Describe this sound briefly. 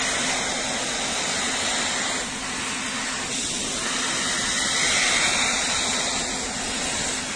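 Compressed-air spray gun hissing steadily as colour is sprayed onto foam shoe soles, with a steady low hum underneath.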